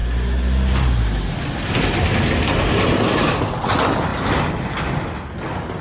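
A light flatbed truck drives past close by: a low engine note at first, then engine and tyre noise swelling to its loudest about three to four seconds in and fading as it moves away.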